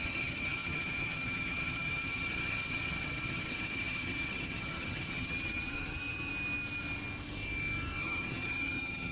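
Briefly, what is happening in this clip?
JCZK 300C radio-controlled helicopter's motors and rotors whining steadily in a high pitch as it lifts off and flies.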